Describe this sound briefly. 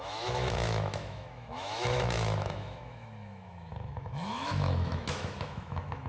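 BMW M2 F87's turbocharged straight-six, breathing through a Fi Exhaust valved full system, blipped repeatedly at standstill.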